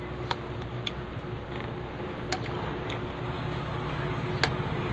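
Eating by hand: several sharp clicks and smacks from chewing and from fingers on the plate, spaced irregularly over a steady background hum.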